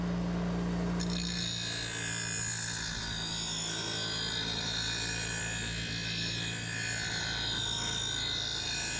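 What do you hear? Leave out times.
Bench grinder running with a steady motor hum while a steel lawnmower blade is held freehand against its wheel. The blade grinds in several passes.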